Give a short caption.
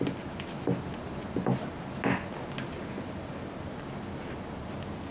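Wooden knitting needles clicking and tapping irregularly against each other as stitches are knitted in wool, with soft rubbing of the yarn; a few sharper clicks stand out.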